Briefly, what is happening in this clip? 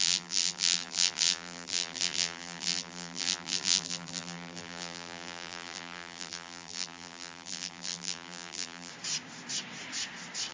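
Hand sanding a paper rocket motor tube with a sanding pad.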